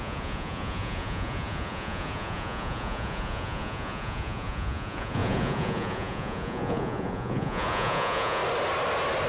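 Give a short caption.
Loud, continuous storm-like noise, rumbling and hissing, with several swells, played as the sounds of Jupiter's stormy atmosphere.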